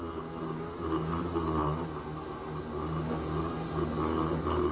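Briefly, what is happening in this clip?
Pneumatic random orbital sander running against a panel, sanding down body filler: a steady motor whine with a rough, wavering edge as the pad is pressed and moved over the surface.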